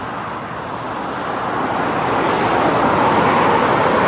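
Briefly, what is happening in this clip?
Airbus A330-200 twin-jet engines on final approach and landing: a loud, steady jet noise that swells and eases in waves, mixed with wind rumbling on the microphone.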